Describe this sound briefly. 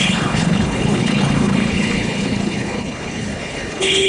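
Vehicle horn honking over road traffic.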